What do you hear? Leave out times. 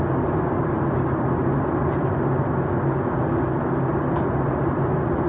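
Steady cabin drone inside a Boeing 737 MAX 8 during descent: its CFM LEAP-1B turbofan engines and the rush of air along the fuselage, heard from a window seat.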